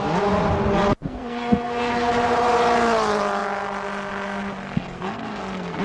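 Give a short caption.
Racing car engines passing one after another, each engine note sliding down in pitch as the car goes by, with a few quick rising revs. The sound breaks off abruptly several times, as at film splices.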